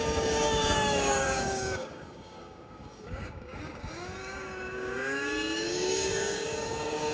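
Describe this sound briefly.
Three-cylinder two-stroke snowmobile engine running at speed.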